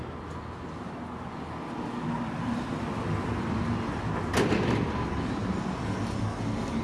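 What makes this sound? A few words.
street ambience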